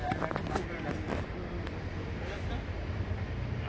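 Steady low rumble of a moving bus's engine and road noise heard inside the passenger cabin, with indistinct voices and a few light rattles in the first couple of seconds.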